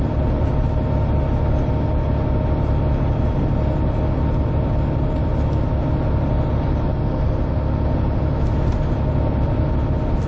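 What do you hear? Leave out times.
Inside a Volvo B11RT coach cruising at steady speed: the engine and tyre and road noise drone evenly, with a thin steady whine on top.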